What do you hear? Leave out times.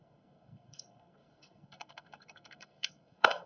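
Computer keyboard keystrokes while editing text: scattered single taps.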